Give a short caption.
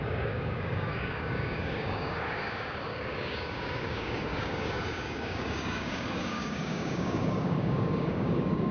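Boeing 757-200 on final approach flying low overhead, its turbofan engines giving a steady rushing roar with a faint whine.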